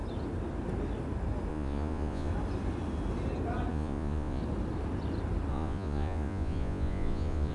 Železniška postaja, Nova Gorica, Slovenija - Prihod vlaka
Train arriving but non-abiding.
Recorded with Zoom H5 + AKG C568 B